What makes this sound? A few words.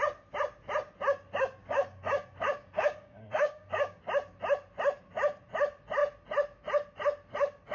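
dog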